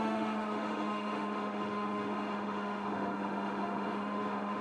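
Engwe Engine Pro 2.0 e-bike's 750-watt rear hub motor running steadily under heavy load, pulling the bike up a very steep hill on throttle alone at about 9 to 10 mph. It makes a steady hum with a higher whine above it.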